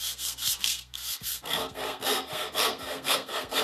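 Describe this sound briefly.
Hand backsaw cutting across a piece of oak in quick, even back-and-forth strokes.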